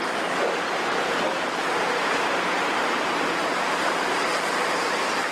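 Caterpillar demolition excavators' diesel engines running under load, a low steady hum under a continuous rushing crumble of concrete rubble as the building is torn down, with a few faint knocks.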